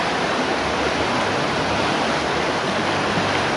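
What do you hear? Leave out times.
Steady rush of a fast-flowing, turbulent river.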